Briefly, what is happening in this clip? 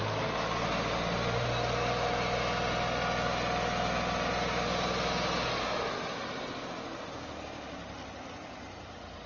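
Massey Ferguson 360 tractor's three-cylinder diesel engine working hard under load, hauling a heavily loaded trolley through soft mud.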